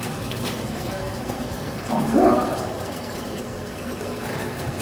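Water vending machine dispensing water into a plastic jug: a steady running-water sound as the jug fills. A short louder sound breaks in about two seconds in.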